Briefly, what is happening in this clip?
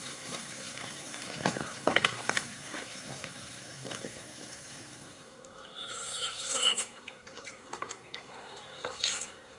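Kitchen sounds: a few sharp clinks of a utensil against a dish.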